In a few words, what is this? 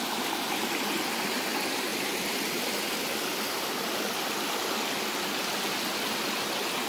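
creek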